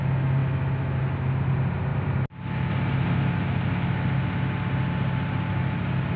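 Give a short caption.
A launch's engine running steadily as the boat travels at speed, a constant low drone.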